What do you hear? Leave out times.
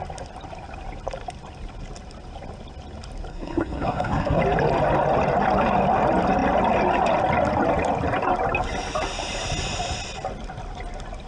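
Scuba diver breathing through a regulator underwater: a short hiss on each inhale.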